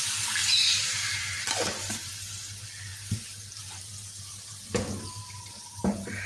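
Marinated chicken thigh sizzling in oil in a frying pan as half a cup of water is poured in. The sizzle is loudest at the start, dies away over about two seconds into a faint simmer, and a few light knocks come later.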